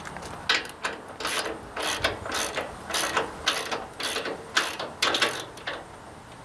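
Hand ratchet wrench worked back and forth to tighten a bolt, a short burst of clicks with each stroke, about two strokes a second.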